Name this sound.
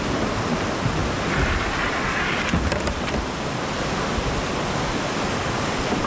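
whitewater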